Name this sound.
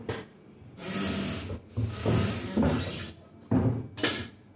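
hot oil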